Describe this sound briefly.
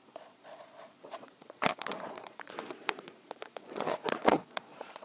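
Handling noises: scattered clicks and crinkly rustling.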